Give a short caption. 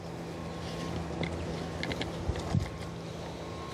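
Steady low mechanical hum, like a distant motor.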